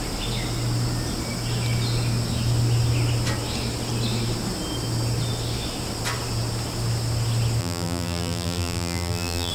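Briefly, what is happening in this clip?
Outdoor ambience of insects droning steadily at two high pitches.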